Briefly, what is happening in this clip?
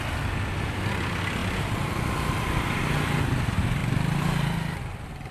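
Motorcycle engines running in street traffic close by.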